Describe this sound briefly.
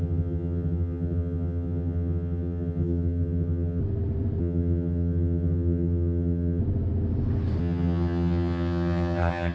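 Inside the cab of a Volkswagen Saveiro pickup cruising on a highway: steady engine and road drone, with a humming tone that wavers slowly in pitch.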